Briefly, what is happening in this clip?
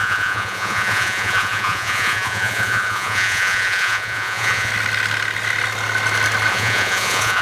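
Corded reciprocating saw with a Diablo carbide-strip blade cutting through a wooden beam studded with nails, its motor running steadily under load and cutting slowly.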